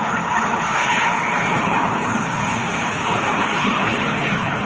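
Loud, steady din filling a large indoor arena: crowd noise mixed with public-address sound, with no distinct events.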